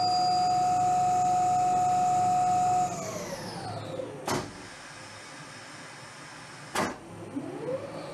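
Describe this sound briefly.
CNC-converted South Bend lathe running under flowing coolant, with a steady high whine from its drive over the hiss of the coolant spray.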